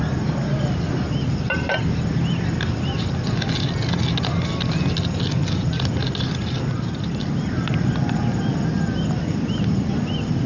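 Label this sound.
pouring water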